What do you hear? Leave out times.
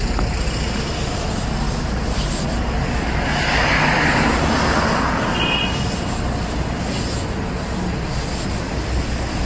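City street traffic: a steady low rumble of passing vehicles.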